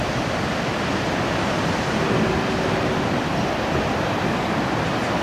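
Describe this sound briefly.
Steady rush of heavy ocean surf breaking, mixed with wind noise on the microphone.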